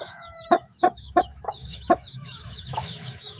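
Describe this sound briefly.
Day-old chicks peeping, a constant stream of rapid high chirps.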